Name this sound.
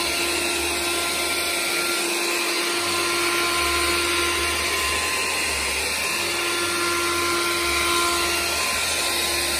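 vacuum cleaner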